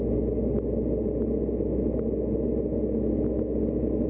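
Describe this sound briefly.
Diamond DA40 light aircraft's piston engine and propeller running as a steady drone, heard from inside the cockpit, on final approach to the runway.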